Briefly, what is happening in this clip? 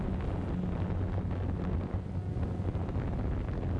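Quadcopter drone's electric motors and propellers running steadily, a loud buzzing hum with heavy propeller-wash noise on the drone's own microphone, as it comes down toward the ground.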